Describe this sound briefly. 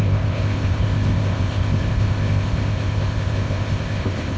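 Steady low rumble with no distinct events, a continuous background drone in a kitchen.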